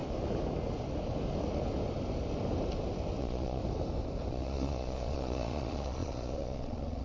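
Sport quad's engine running under throttle along a dirt track, then easing off about six seconds in and settling to a steady low idle as the quad slows.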